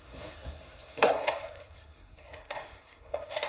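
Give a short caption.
Hard plastic clicks and knocks of Dyson V10 cordless vacuum attachments being swapped by hand: a small tool is pulled off and the motorised cleaner head is clicked onto the wand. There are a handful of separate knocks, and no motor running.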